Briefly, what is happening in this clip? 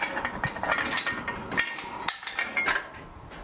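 Heavy air compressor being slid across a steel frame while still hung on a crane chain: irregular metal scraping and clanking, with chain links clinking, in several bursts with short pauses between.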